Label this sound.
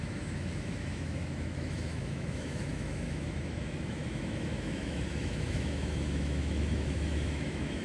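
vehicle engine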